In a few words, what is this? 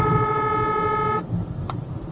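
car horn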